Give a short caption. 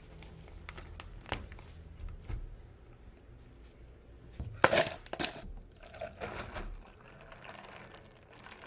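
Scattered clinks and clatters of a metal ice scoop, ice and plastic cups being handled.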